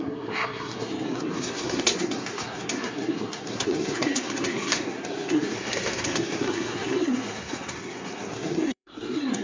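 Domestic pigeons cooing over and over, each coo a low rising-and-falling call, with scattered faint clicks.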